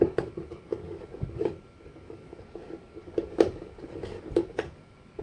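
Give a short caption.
Hands fitting a BOA lacing dial back into a safety boot's tongue: scattered faint clicks of the plastic mechanism and fabric rustling.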